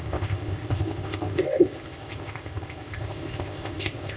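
Knife and fork scraping and tapping lightly on a ceramic plate while cutting food, over a steady low hum. A short hummed 'mm', rising and falling in pitch, comes about one and a half seconds in.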